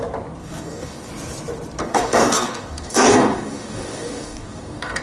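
Handling noise from a wire-wrapped flexible brake line and its metal fittings being connected at a residual check valve and master cylinder: scattered clicks and rubbing, with two louder scrapes about two and three seconds in.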